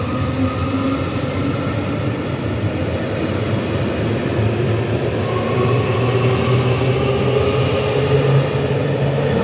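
JR Hokkaido Rapid Airport electric train pulling out along the platform, its running noise steady and growing slightly louder, with a motor whine that edges up in pitch as it gathers speed.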